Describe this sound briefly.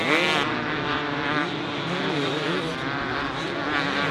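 A pack of two-stroke motocross bikes racing, many engines revving high and gliding up and down in pitch as they run through the gears.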